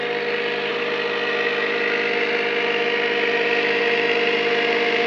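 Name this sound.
outboard motor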